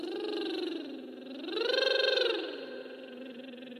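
A woman's voice singing a wordless line. The pitch slides up and back down twice, the second rise higher and loudest about two seconds in, then settles into a held low note.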